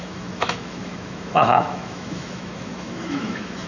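Papers and a folder being handled at a lectern, picked up by the lectern microphone: a light click, then a short, louder knocking rustle about one and a half seconds in, over a faint steady hum from the sound system.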